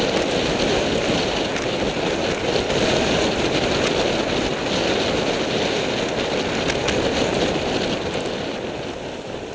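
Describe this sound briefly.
Wind rushing over the microphone of a camera on a road bike moving at speed, with tyre noise on tarmac.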